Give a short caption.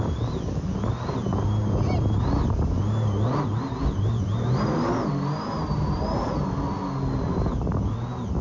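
Supercharged mini jet boat engine running on the river, its pitch rising and falling repeatedly as the throttle is worked.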